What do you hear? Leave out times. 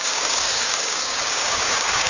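Motorised LEGO train running fast on plastic LEGO track: wheels rattling over the rails and joints with an electric motor whirring.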